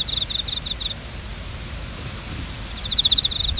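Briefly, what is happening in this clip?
Crickets chirping in a field.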